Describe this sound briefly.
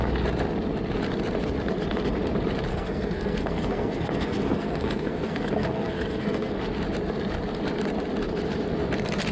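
Bicycle tyres rolling over a gravel path, a steady crunch mixed with wind noise, with scattered sharp clicks from stones.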